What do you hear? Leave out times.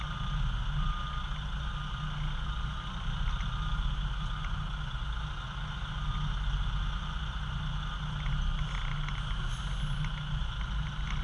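Semi-trailer truck's diesel engine running with a steady low rumble as the rig reverses, over a high-pitched reversing alarm beeping at an even rate.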